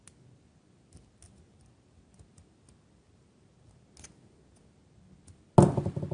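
Small plastic building-brick parts handled during assembly: faint scattered clicks, a sharper click about four seconds in, then a short louder plastic clatter near the end that dies away within about a second.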